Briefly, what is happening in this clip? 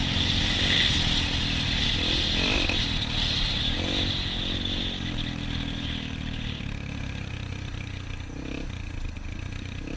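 Dirt bike engine running throughout, its pitch rising and falling with the throttle.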